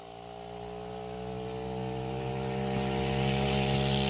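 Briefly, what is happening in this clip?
Mini bike engine revving and running under throttle, its pitch rising and falling as it rides away and back along the road.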